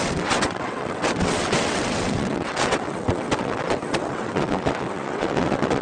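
Loud wind rushing over the microphone of a camera flying fast through the air, buffeting in uneven gusts.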